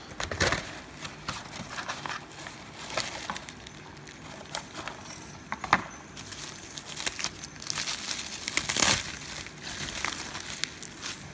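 Plastic bubble-wrap packaging and a padded mailer crinkling and crackling as they are handled and unwrapped, in irregular crackles and rustles.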